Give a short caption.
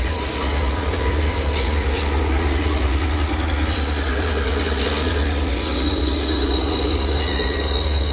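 Sri Lanka Railways diesel multiple unit passing close by, its wheels clattering and squealing on the rails.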